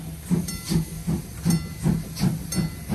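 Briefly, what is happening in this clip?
DB class 64 tank steam locomotive running with its train. First a steady rumble of the passing train.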